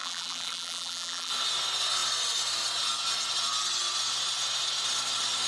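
Handheld disc power cutter running at full speed, its blade cutting steadily into a wall panel, with water fed to the blade from a pressure sprayer. A steady, high whine over a constant hum.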